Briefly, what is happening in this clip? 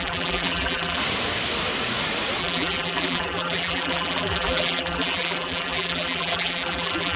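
A tall waterfall falling into a plunge pool: a steady, even rush of water, with faint voices now and then underneath.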